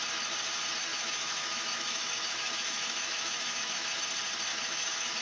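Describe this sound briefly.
Metal lathe running steadily while its cutting tool takes a continuous cut on a metal tube, throwing off stringy chips. A constant mechanical whir of the lathe's gearing with steady high tones.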